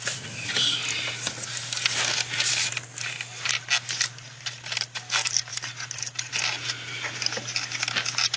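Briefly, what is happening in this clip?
Rubber fuel hose being worked by hand into place in a car's engine bay: irregular rubbing, scraping and small clicks of the hose against plastic parts and a braided wiring loom.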